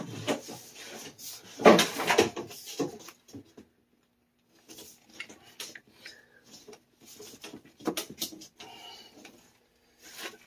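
Handling noise as PEX water tubing is moved and set onto a brass ball valve: irregular knocks, clicks and rustles, loudest about one and a half seconds in and again about seven and a half seconds in.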